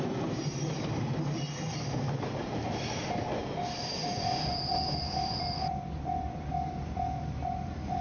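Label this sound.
level crossing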